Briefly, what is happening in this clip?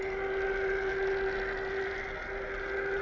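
Electric drive motor and gearbox of a 1/10-scale RC crawler whining steadily.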